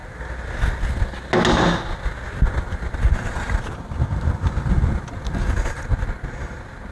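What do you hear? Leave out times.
Scattered metal clicks and knocks.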